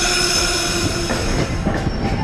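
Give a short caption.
Amtrak passenger coaches rolling in along the platform and slowing to a stop, with wheel-on-rail rumble and clatter.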